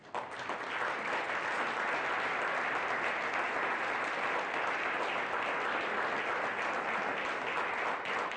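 Audience applauding, starting about half a second in, holding steady, then tapering off near the end.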